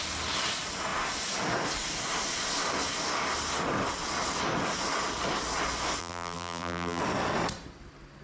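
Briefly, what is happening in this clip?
Oxy-fuel torch flame hissing as it heats a flat steel bar red-hot for bending.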